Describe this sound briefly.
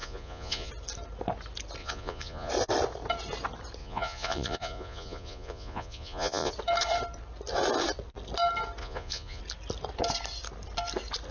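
Close-up eating sounds of a person slurping spicy rice noodles and broth from a metal bowl.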